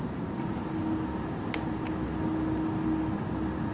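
A steady low hum from the night sky, with one held tone running through it. A single brief click comes just under two seconds in.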